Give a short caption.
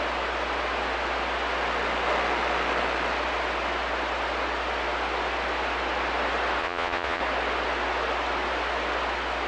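CB radio receiver static with the squelch open.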